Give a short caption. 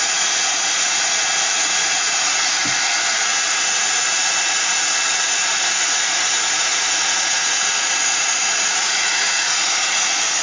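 Embossing heat gun running steadily, blowing hot air to melt embossing powder on acetate: a steady hiss with a faint high whine.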